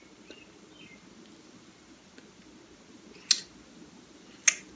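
Two short, sharp clicks a little over a second apart, near the end, over a faint steady low hum.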